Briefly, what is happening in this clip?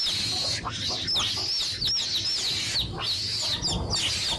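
Mongoose lure recording: loud, rapid, high-pitched peeping of chicks, mixed with mongoose calls, playing without a break.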